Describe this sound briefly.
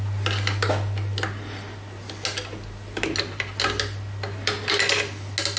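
Sharp metallic clicks and knocks of a wrench and parts being handled on the milling machine's power feed.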